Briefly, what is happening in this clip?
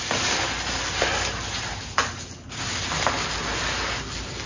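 Crinkling and rustling handling sounds in irregular bursts, with a few small clicks and taps among them.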